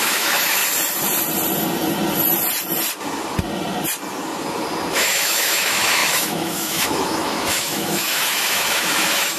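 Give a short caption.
An Electrolux Supercyclone 2100 W vacuum cleaner, its motor freshly overhauled, switched on straight at full power.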